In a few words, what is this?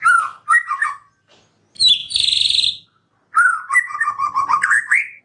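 songbird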